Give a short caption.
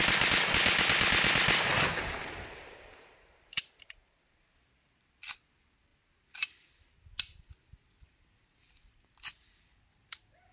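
Zoraki 914 blank pistol fired on full automatic from its extended 25-round magazine.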